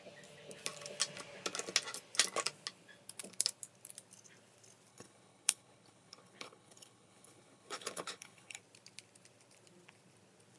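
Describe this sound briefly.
Small metal and plastic parts of a disassembled cordless impact driver being handled and fitted into its plastic housing: scattered clicks, taps and light rattles.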